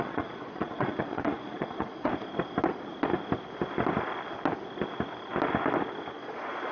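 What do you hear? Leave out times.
Aerial fireworks: a few separate shell bursts.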